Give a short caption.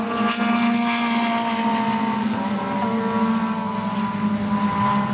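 Mitjet race cars' Renault 2.0-litre four-cylinder engines running hard on track, the pitch climbing and dropping again and again with gear changes and braking as the cars go by.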